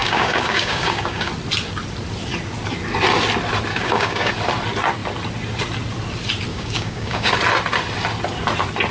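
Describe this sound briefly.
Close-up eating sounds: biting, chewing and crunching of fried food.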